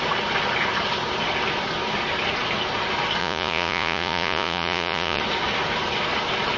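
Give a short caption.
Steady rushing of running water, like a tap left running.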